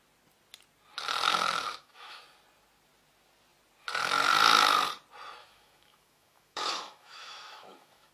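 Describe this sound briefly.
A man snoring heavily.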